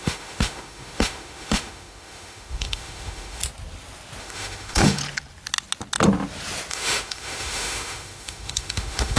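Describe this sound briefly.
Metal parts of a motorcycle racing muffler being handled and fitted.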